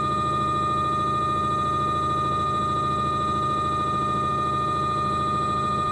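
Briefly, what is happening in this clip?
Modified LG Mini TurboWash washer's direct-drive motor and drum whining through a 720 RPM spin.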